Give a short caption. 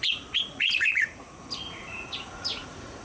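Red-whiskered bulbul singing.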